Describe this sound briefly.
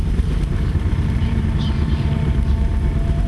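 A steady, deep rumbling drone.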